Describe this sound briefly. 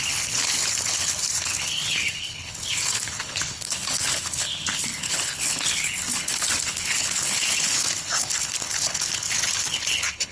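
Gritty crunching and crackling from a plastic baby walker's small wheels and frame moving over dry, sandy ground: a dense run of small clicks and scraping with no pauses.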